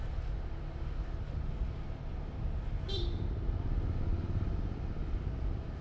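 Motorcycle under way, a steady low engine and wind noise, with one brief higher-pitched sound about three seconds in.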